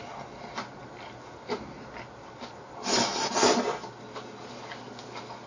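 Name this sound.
noodle slurping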